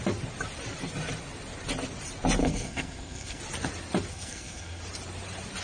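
Several sharp plastic clicks and knocks as a compact dash cam is unclipped from its windshield mount and handled.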